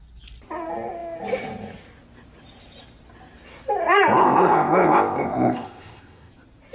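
Dog whining and yelping in wavering, pitched cries: a short run about half a second in, then a louder, longer one about three and a half seconds in that lasts nearly two seconds.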